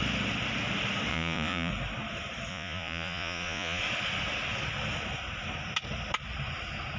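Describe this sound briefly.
Cargo truck's diesel engine running on the move, heard from inside the cab, with steady tyre and road rush.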